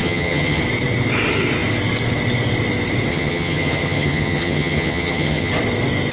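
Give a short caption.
A few light, scattered clicks of power transistors and screws being handled and fitted against a finned aluminium heatsink on an amplifier circuit board, over a steady faint background with a thin high tone.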